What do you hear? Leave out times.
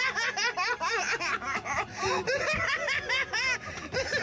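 People laughing loudly and almost without pause, a string of quick rising-and-falling ha-ha's that keeps going.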